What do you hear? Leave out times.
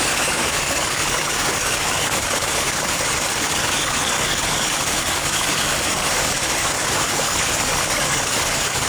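Steady rush of running water, like a stream, with faint thin high tones above it.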